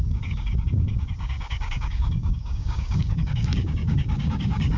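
A chocolate Labrador retriever panting hard and rapidly, close by, in an even rhythm, over a steady low rumble.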